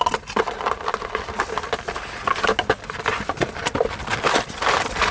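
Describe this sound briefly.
Cardboard boxes being handled: a run of taps, knocks and scrapes as the inner boxes of a brick-kit package slide out of the large outer box.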